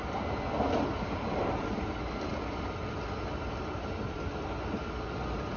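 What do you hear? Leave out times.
Train running on the rails, heard from inside the passenger car.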